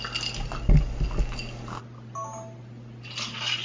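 Drinks being downed from small glasses with ice: slurping and swallowing sounds, with a single thump about a second in and a brief faint squeak midway.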